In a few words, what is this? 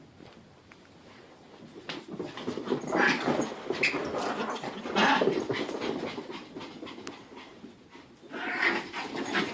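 dog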